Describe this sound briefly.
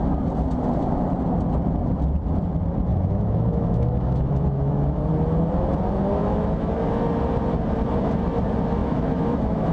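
Mazda MX-5 race car's four-cylinder engine heard from inside the cabin, accelerating hard: its pitch climbs and falls back several times as it is driven through gears and corners.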